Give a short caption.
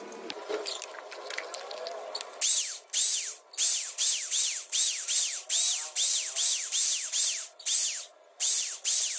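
Hands rubbing a paper pattern onto a wooden board.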